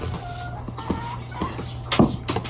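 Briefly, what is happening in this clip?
Cutlery on a plate.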